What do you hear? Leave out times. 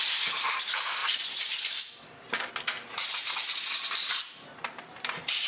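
Compressed-air blow gun blowing through the passages of a Yamaha R6's four-carburetor bank, clearing the cleaned jets and air passages. It comes in loud bursts of hiss.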